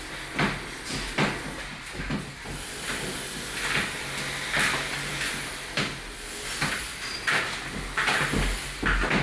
Beitou, Taipei - Being renovated house
Being renovated house, Binaural recordings+Zoom H4n +Contact Mic.
Taipei City, Taiwan